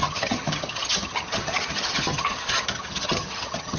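A puppy's claws clicking and pattering on a wooden plank floor as it moves about, in quick irregular taps.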